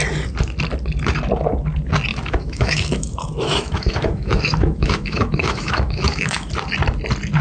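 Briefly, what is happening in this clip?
A person eating dakgalbi, Korean spicy stir-fried chicken, close-miked: chewing and biting, with many irregular sharp mouth clicks, over a faint steady low hum.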